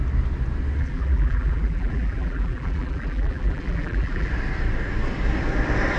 A14, Lithuania, railway bridge over highway
abandoned railway bridge over highway. omni mics and LOM geophone